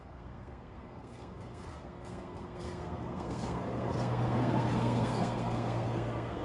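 Diesel engine of a yellow rail track maintenance machine running as it rolls past on the rails, a steady hum that grows louder to a peak about five seconds in and then fades.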